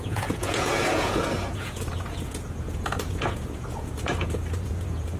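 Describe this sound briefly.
A metal spoon stirring and clinking in bowls as a ground-pork mixture is worked together.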